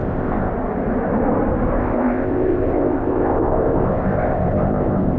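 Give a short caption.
Jet noise from a formation of five F-16 Fighting Falcon fighter jets in flight.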